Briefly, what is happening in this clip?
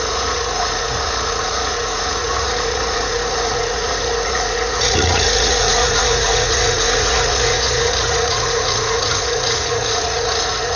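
Electric HVAC vacuum pump starting up and running steadily, with a steady hum, while evacuating a dry glass jar through a hose; the pump is cold and its oil is not fresh.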